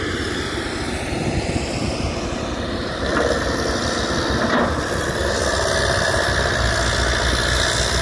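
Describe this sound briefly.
Diesel engines of a crawler excavator and a small bulldozer running steadily as the excavator works to free the bulldozer, which is bogged down in mud.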